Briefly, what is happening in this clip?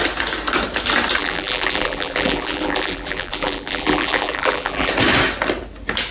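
Gift wrapping at close range: wrapping paper rustling and crinkling, with many quick, light clicks.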